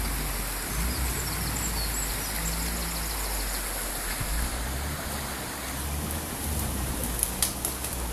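Steady rushing of a shallow stream, over the low hum of a Land Rover Defender's engine crawling slowly up a slope. A couple of sharp handling clicks on the phone come near the end.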